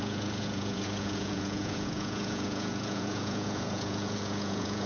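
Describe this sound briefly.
Walk-behind gas lawn mower running steadily while cutting grass.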